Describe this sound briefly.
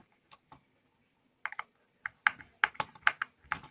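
Irregular clicks and taps of hands working on a plastic switchboard with a screwdriver: metal on terminal screws, wire and plastic, in uneven bursts.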